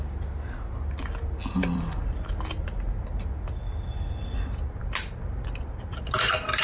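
Scissors snipping through thin cardboard from a toilet roll core, a few crisp cuts with the loudest near the end, among small clicks of the piece and its binder clips being handled.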